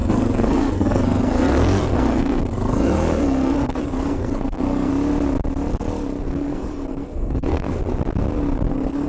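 Husqvarna dirt bike's engine running loud and close, the revs rising and falling over and over as the rider works the throttle over rough, rocky ground. Knocks and rumble from the bike and the mount sound over the engine.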